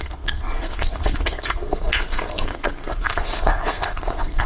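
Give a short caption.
Close-miked chewing with wet mouth smacks and clicks, from a mouthful of fufu with slimy okra and ogbono soup.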